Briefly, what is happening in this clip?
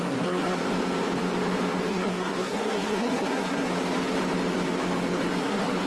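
A motorboat's engine running steadily under way, heard from inside the wheelhouse as an even hum.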